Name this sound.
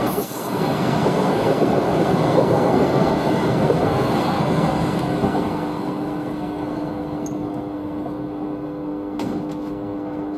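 passenger train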